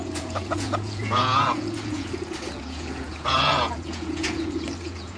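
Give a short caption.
Backyard birds calling: pigeons cooing steadily and low, with a handful of short, sharper calls from other poultry scattered through.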